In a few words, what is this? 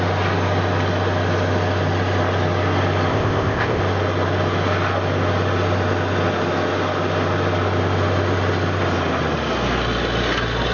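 drilling rig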